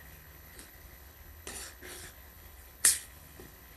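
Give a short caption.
Metal kitchen utensils clattering and clinking: a spoon knocking and scraping against pots and pans.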